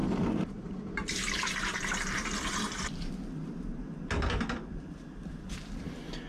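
Water running for about two seconds, typical of a stainless steel kettle being filled at a sink. About four seconds in comes a single clunk as the kettle is set down on the gas burner's grate.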